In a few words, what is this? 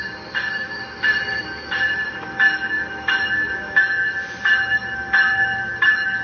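crossing bell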